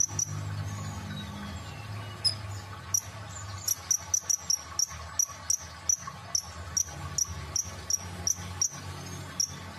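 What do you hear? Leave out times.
Male Van Hasselt's sunbird (kolibri ninja) singing.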